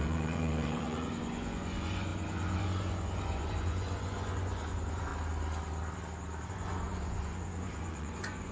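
Small portable generator's gasoline engine running steadily, with hydrogen-oxygen (HHO) gas from an electrolyzer fed into its intake; its steady note wavers briefly about a second in.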